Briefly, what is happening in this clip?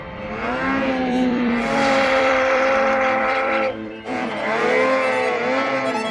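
Ski-Doo Summit mountain snowmobile's two-stroke engine revving hard as it ploughs through deep powder, its pitch rising and falling with the throttle.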